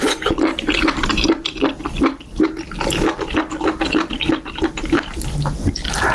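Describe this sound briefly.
Close-miked eating of a galbi doenjang jjigae meal: wet chewing and smacking throughout.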